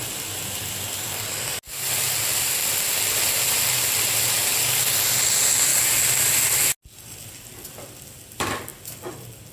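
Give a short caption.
Bean sprouts and dried anchovies sizzling in a hot wok.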